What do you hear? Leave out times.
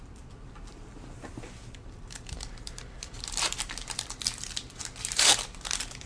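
Foil trading-card pack wrapper crinkling and being torn open, with cards being handled.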